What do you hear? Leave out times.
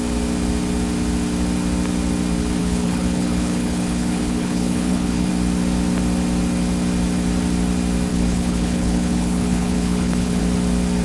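Steady electrical hum with hiss from the playback of a blank stretch of videotape, with no other sound.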